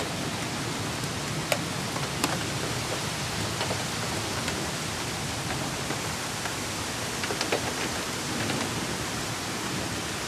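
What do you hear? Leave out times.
Steady heavy rain on pavement, with low rumbles of thunder swelling up a few times.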